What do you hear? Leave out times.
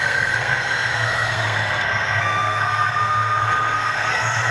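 Sportsman stock car's engine heard from inside the cockpit at race pace, the pitch climbing as it accelerates down each straight and falling as the driver lifts into the turns, lap after lap, about three laps in all.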